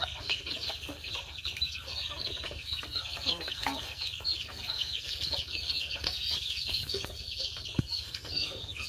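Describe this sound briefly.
Chicks peeping without a break in a dense, high-pitched chorus, with hens clucking among them.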